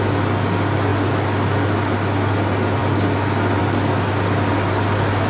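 Steady electric fan hum with a strong low mains-like drone, typical of a running kitchen appliance. Near the middle come a couple of faint scratches as cooking twine is pulled tight around a rolled roast.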